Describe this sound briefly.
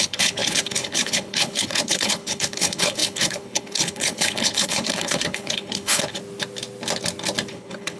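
Metal lock pick scraping and clicking against the pins inside a five-pin euro cylinder lock, a rapid, uneven run of small clicks as the pins are worked.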